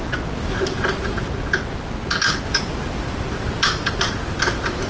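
Allen key working screws loose on a sector antenna's adjustable mounting bracket: scattered, irregular light clicks and ticks, a few louder ones around the middle.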